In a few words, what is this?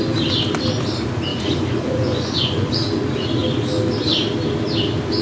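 songbird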